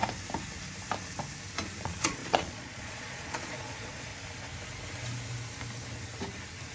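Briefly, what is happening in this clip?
Puris deep-frying in hot oil in a metal kadhai.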